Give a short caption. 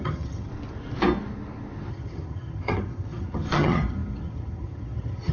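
A string of sharp, irregular knocks and clunks, about seven of them.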